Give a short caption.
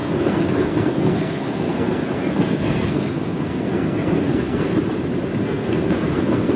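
Mixed freight train of boxcars, covered hoppers and tank cars rolling past, its steel wheels on the rails making a steady noise with repeated clicks over the rail joints.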